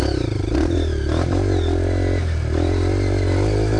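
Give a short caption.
Off-road trail motorcycle engine running continuously, its pitch wavering slightly with the throttle, with occasional knocks and clatter from the bike.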